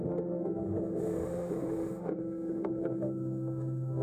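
Underwater sound during hull cleaning: a steady low hum with scattered sharp clicks of scraping on the boat's running gear. About a second in comes a rush of diver's exhaled bubbles that lasts about a second.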